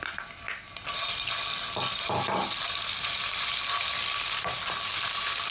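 Ginger garlic paste frying in hot oil in a stainless steel pot, breaking into a steady sizzle about half a second in, while a wooden spatula stirs it around the pot.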